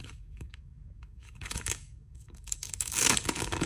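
Packaging crinkling and tearing as an item is unwrapped by hand: near quiet at first, a short rustle about two seconds in, then a louder burst of crinkling about three seconds in.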